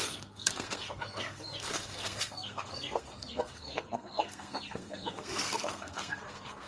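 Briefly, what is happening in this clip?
Native (desi) chickens clucking and calling.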